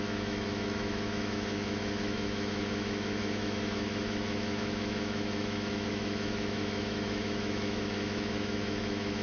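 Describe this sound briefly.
Paramotor engine and propeller running in flight.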